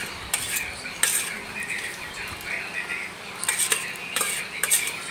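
Steel spoon scraping and clinking against a stainless steel plate, gathering up leftover food in a run of short, irregular scrapes and clicks.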